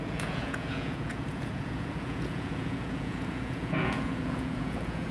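Cardboard box and plastic-wrapped wooden panels being handled: a few faint rustles and clicks, and one sharp knock about three and a half seconds in, over a steady low rumble.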